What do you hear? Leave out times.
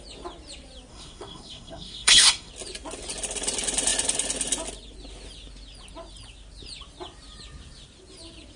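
Rose-ringed parakeet calling.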